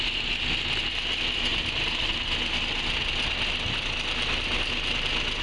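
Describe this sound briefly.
Kharkiv T-150K tractor's diesel engine running steadily under load while cultivating, a continuous low rumble with a steady high whine on top.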